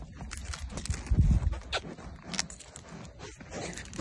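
Goats moving about close by on dry, stony dirt: scattered hoof clicks and scuffs. A louder low thump about one and a half seconds in.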